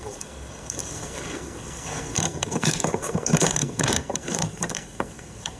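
Sharp clicks and rattles of a plastic GPS mount being handled and fitted onto a bicycle stem with elastic bands. The clicks come in a dense flurry about midway, then thin out to a few single ticks.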